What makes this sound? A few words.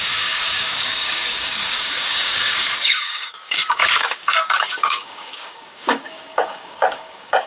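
wood handling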